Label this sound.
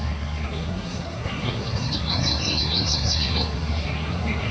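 birds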